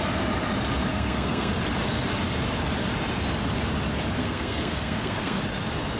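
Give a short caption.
BNSF diesel freight locomotive's horn sounds four long blasts, a chord of several notes, with the last blast the longest.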